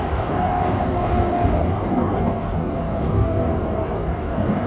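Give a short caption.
Running noise inside a Keikyu 600 series electric train car with Mitsubishi GTO-VVVF traction equipment.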